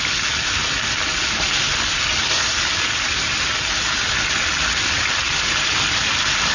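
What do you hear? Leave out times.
Beef roast searing in hot oil in a skillet: a steady sizzle of frying fat with a few small pops.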